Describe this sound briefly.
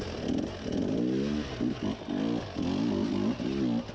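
Enduro motorcycle engine revving rapidly up and down, over and over.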